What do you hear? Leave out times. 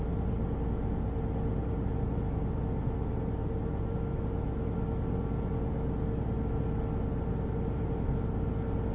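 Scania truck on the move, heard from inside the cab: steady engine and road rumble with a constant engine tone.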